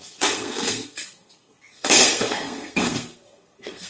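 Packing tape on a cardboard box being slit with a knife and torn open: three noisy, scratchy rips, the loudest about two seconds in.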